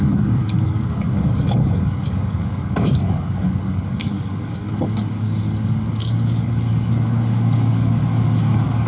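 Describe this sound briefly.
Car engine running steadily.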